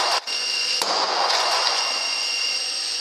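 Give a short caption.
A steel hammer striking metal on a wooden workbench.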